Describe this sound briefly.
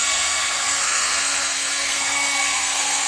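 Electric heat gun running steadily, its fan blowing with a steady low hum as it softens old coating on a sheet-metal floor pan for scraping.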